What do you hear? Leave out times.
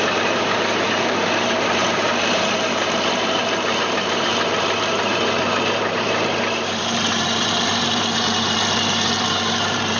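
Fiat Allis AD14-C crawler dozer's diesel engine running steadily at full power under heavy load, pulling a leveling blade through hard ground.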